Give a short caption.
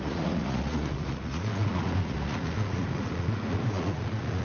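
Sportfishing boat's engines running steadily under way, with water rushing and splashing in the wake.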